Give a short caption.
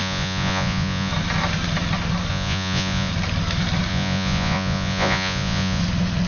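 Off-road 4x4's engine running steadily as it crawls through dense brush.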